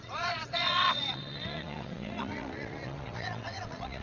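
Players' voices shouting calls across a soccer pitch, loudest about a second in. A vehicle engine drones underneath through the second half, its pitch slowly sliding.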